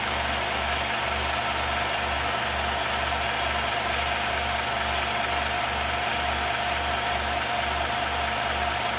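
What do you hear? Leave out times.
Film projector running: a steady mechanical hum with an evenly pulsing low throb.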